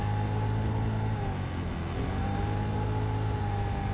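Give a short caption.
Scooter's motor running during the ride. Its pitch drops and climbs again a few times as the scooter slows and picks up speed, with a thin steady whine above it.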